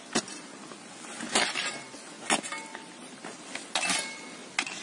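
Hand hoe chopping into dry, stony soil to dig planting holes: five sharp knocks, each about a second apart.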